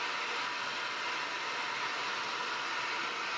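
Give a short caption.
Irresistible Me Black Diamond infrared ionic hair dryer running continuously, a steady rush of blown air with a faint whine from its motor.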